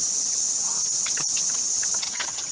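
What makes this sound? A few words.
insects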